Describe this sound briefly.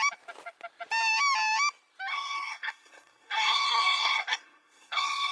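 Wild geese honking.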